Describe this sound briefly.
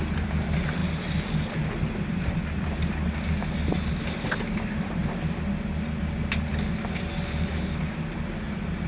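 Fishing boat's engine running steadily at idle, a dense low rumble.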